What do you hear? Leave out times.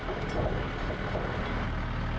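New Holland T2420 compact tractor's diesel engine running steadily, its note shifting a few times, with scattered metallic clinks and knocks as the aerator is worked loose from the three-point hitch.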